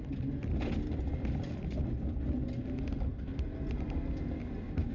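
Cabin sound of a Mitsubishi Lancer Evolution IX rally car at speed: its turbocharged 2.0-litre four-cylinder engine running under load with steady tyre and road noise, and a few light knocks from the car's interior.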